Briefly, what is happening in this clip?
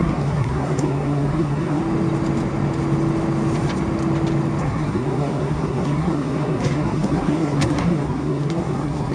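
Cabin noise of an Airbus A319 taxiing after landing: a steady rumble from its jet engines at idle.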